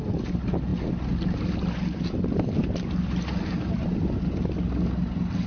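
Small outrigger fishing boat's engine running steadily with a constant low hum, with wind buffeting the microphone and water washing against the hull.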